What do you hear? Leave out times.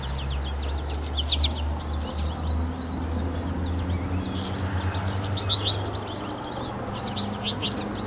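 American goldfinches calling.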